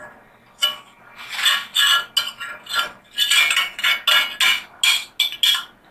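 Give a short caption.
Kitchen utensils and dishes clinking and scraping as they are handled.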